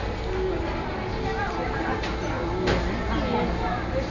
Lane, Zhōngzhèng Rd, New Taipei City - Traditional markets